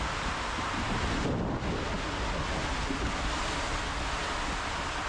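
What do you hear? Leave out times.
A rider sliding feet-first down an enclosed water slide tube, with a loud, steady rush of running water and air.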